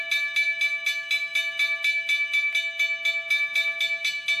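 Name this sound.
crossing bell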